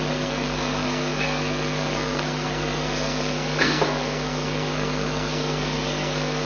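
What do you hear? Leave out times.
Steady electrical mains hum in the sound system, over a faint even background hiss.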